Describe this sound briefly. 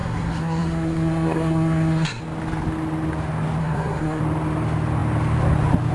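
A steady engine-like motor hum.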